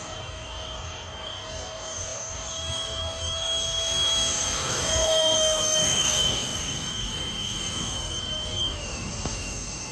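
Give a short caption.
The 64mm electric ducted fan of an RC jet whining steadily in flight.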